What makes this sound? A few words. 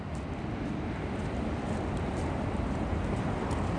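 car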